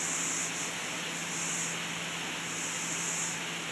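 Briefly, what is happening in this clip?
Grain cleaning and grading machine running: a steady motor hum under a loud, even rushing noise.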